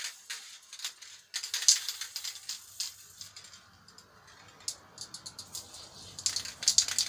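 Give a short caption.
Aerosol spray paint can being shaken, its mixing ball rattling in fast clicks, in several bouts with short pauses between.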